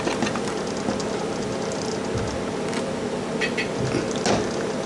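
Servo drive of a model railway level crossing gate ticking badly and irregularly as the gate swings, with one sharp click about four and a half seconds in.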